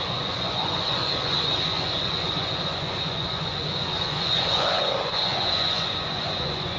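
Hawker Siddeley Andover C.1's twin Rolls-Royce Dart turboprops running as it taxis: a steady high-pitched whine over a low engine drone, swelling a little about four and a half seconds in.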